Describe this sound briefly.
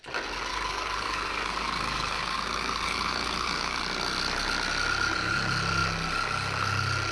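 A few light knocks.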